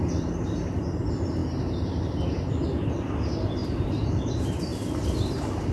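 Small birds chirping in quick repeated notes over a steady low background rumble. The chirping stops about four seconds in, leaving a few faint clicks.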